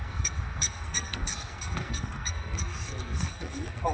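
A bird chirping repeatedly in short, high calls, about three a second, over a steady low rumble.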